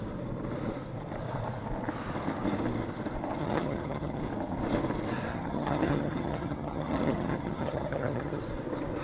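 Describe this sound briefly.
Longboard wheels rolling over pavement, a steady rumble that rises and falls with the surface.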